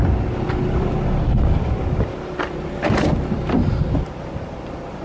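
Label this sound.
car door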